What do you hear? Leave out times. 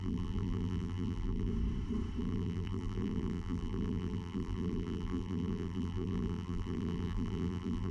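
Mother cat purring steadily as she nurses her kittens: a continuous low, fluttering rumble.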